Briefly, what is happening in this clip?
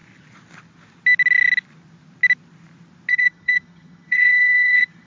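Metal detecting pinpointer probe beeping in a single fixed-pitch tone, in bursts of uneven length.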